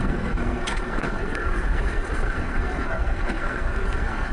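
Close-miked eating sounds of someone chewing chicken picked off with her fingers: a few short, sharp mouth clicks and smacks, the clearest about a second in, over a steady low rumble of background noise.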